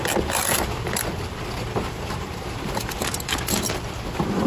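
Light metallic clicks and clinks from a socket set as a lawn mower's rear wheel is fastened back onto its axle, in two short irregular clusters: one in the first second and another about three seconds in.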